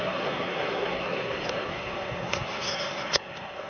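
Steady, even rumble-hiss of a vehicle running along the railroad track by the river, slowly fading. It ends with a sharp click about three seconds in, after which the sound is quieter.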